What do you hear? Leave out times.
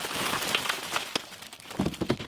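Dozens of plastic-wrapped Oreo biscuit packets tumbling out of a cardboard box into a large metal basin.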